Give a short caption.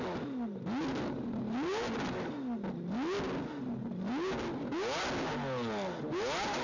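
Straight-piped Lamborghini Aventador's V12 idling steadily.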